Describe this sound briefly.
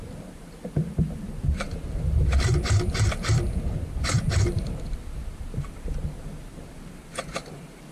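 Airsoft guns firing in several short bursts of rapid, evenly spaced snaps.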